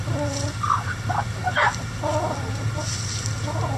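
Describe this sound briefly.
Backyard hens clucking softly in short, scattered calls.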